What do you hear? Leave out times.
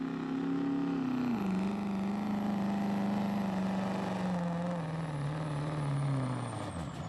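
Pro street diesel Chevrolet Silverado pickup making a full-throttle pull on a weight-transfer sled.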